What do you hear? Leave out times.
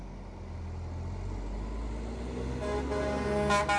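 Low rumble of semi-truck engines rolling past.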